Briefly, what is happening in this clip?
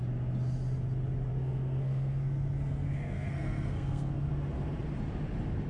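Inside the cab of a Ford Super Duty pickup with a 6.7 L Power Stroke diesel V8 at highway speed: a steady engine drone over road and tyre noise.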